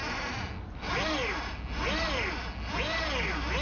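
Whine of a 2000-watt e-bike hub motor driving a propeller, rising and falling in pitch four times, about once a second, as the power comes on and off.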